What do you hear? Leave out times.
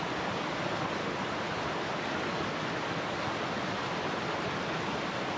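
Waterfall on a river rushing steadily: a constant loud wash of falling, churning water.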